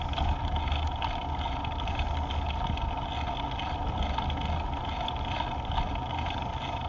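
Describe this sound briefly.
Wind over the microphone and steady rolling noise of a Space Scooter step scooter in motion.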